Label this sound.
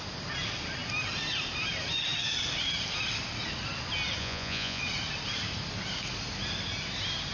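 birds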